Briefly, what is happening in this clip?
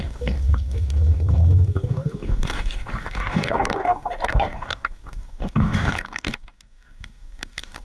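Sea water splashing and gurgling around a camera dipping in and out of the surface.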